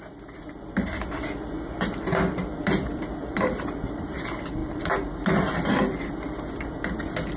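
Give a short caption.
A cooking utensil repeatedly clicking and scraping against a skillet as chicken and vegetable stir fry is stirred through its sauce, over a steady sizzle from the pan.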